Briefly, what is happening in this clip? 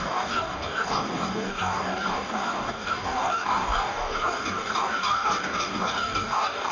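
Battery-operated walking toy animals running: steady quick mechanical ticking, with short animal-like toy calls repeated over and over.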